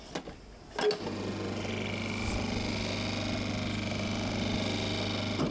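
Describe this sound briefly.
Robot Coupe R301 Series D food processor motor running with a steady hum.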